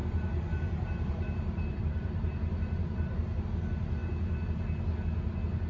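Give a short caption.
Train running along the track with a steady low rumble, even throughout.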